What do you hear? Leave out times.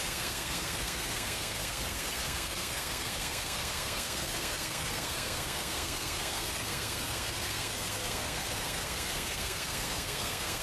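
Steady, even hiss-like noise with a faint low rumble underneath and no distinct events.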